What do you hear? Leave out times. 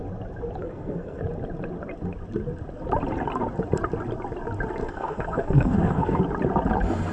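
Underwater sound picked up by a dive camera: a steady, rushing water noise.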